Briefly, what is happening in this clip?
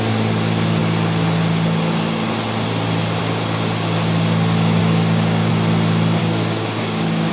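Cessna 310's twin piston engines and propellers running steadily in the cabin on approach.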